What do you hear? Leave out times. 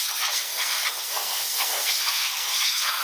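Compressed-air blow nozzle hissing loudly in a continuous, wavering blast, blowing rinse water out of an RC truck's chassis.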